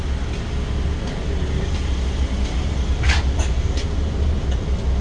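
Lamborghini sports car engine idling close by: a steady, deep rumble with no change in revs.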